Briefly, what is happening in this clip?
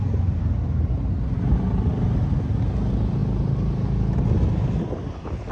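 Motorcycle riding through city traffic: engine running and swelling as it speeds up and eases off, over a steady road noise.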